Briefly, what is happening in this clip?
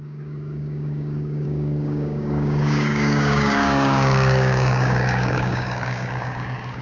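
Single-engine Cessna propeller plane taking off and passing close by: the engine note grows louder and drops in pitch as it goes past, with a rush of propeller noise.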